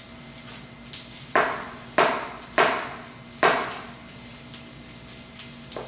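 Chef's knife slicing mushrooms thin and striking a plastic cutting board: four sharp chops about half a second apart, then one lighter chop near the end. A pan of shrimp shells, garlic and onion frying faintly underneath.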